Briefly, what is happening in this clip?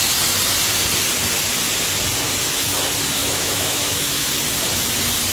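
Car-wash pressure-washer wand spraying a high-pressure water jet onto a car's hood, a steady hiss of water rinsing off the soap.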